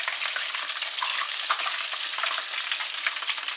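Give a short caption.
Flour-coated chicken wings deep-frying in hot oil at medium heat: a steady, dense sizzle full of fine crackling.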